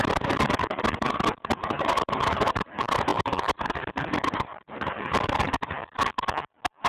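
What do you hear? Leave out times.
A stunt car's engine running hard and its tyres screeching as it drifts. The recording is overloaded and keeps cutting out in short dropouts.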